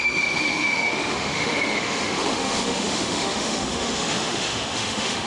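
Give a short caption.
A Boeing 747-400 combi's four turbofan engines at takeoff power as the jet lifts off and climbs away.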